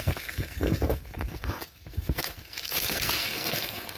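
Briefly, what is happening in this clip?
Footsteps scrambling through dry fallen leaves, crunching and rustling irregularly.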